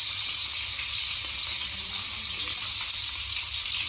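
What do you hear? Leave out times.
Whole seasoned frogs frying in oil in a steel wok.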